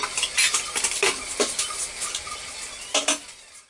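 Spatula tapping and scraping against a frying pan while stirring a sauce: a handful of sharp knocks, the loudest a little over a second in, with two more near the end before the sound cuts off abruptly.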